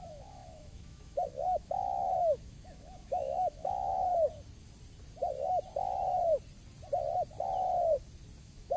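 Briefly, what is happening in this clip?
Spotted dove (tekukur) cooing.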